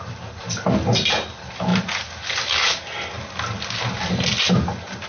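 Leafy greens being torn and stripped from their stems by hand, with rustling leaves and a few crisp snaps of stems.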